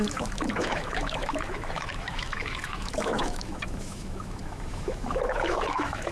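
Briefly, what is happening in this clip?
Canoe paddle strokes on calm water.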